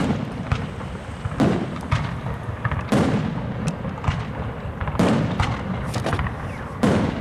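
Aerial firework shells bursting in a display: five loud booms, each with an echoing tail, spaced about one and a half to two seconds apart, with smaller cracks and pops between them.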